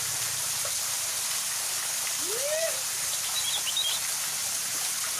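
A small waterfall pouring into a pool, a steady rush of splashing water. About halfway through comes one short call that rises and falls, and faint high bird chirps follow about a second later.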